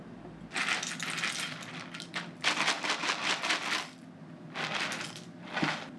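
Chocolate cereal squares poured from a plastic cereal dispenser into a ceramic bowl, a dense rattling clatter in four pours, the last one short.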